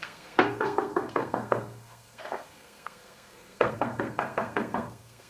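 Rapid rapping on a window pane in two quick bursts of about eight knocks each, the first about half a second in and the second about three and a half seconds in.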